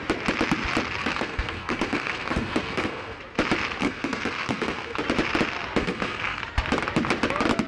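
Aerial fireworks bursting in a rapid volley, many sharp bangs a second over a continuous hiss, with a brief lull about three seconds in.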